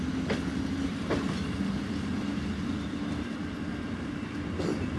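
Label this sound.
passenger train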